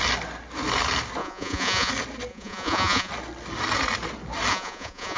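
Frosted Flakes cereal being crushed by hand inside a plastic zip-top bag: crunching and plastic crinkling in repeated squeezes, about two a second.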